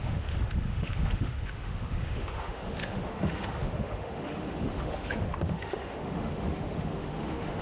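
Wind rumbling on the microphone while a kayak moves through choppy water, with water lapping at the hull and scattered small splashes and drips.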